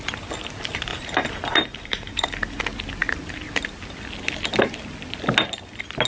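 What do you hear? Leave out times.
Cats crunching and chewing crunchy dry cat treats from small saucers, with irregular sharp clicks and clinks against the saucers.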